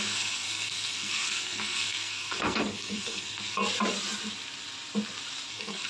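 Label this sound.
frying food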